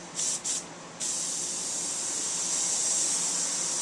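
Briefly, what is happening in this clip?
Airbrush spraying paint with compressed air: two short bursts.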